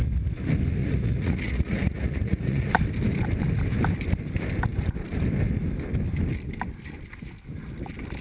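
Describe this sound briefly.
Mountain bike descending fast on a loose, rocky dirt trail: wind buffets the helmet-mounted camera's microphone over the crunch of tyres on gravel and the rattle of the bike.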